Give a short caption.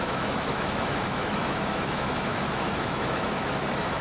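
Helicopter cabin noise in flight: a steady, loud, even rush of engine and rotor noise with a faint steady whine running through it.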